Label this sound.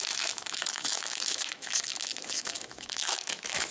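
foil wrapper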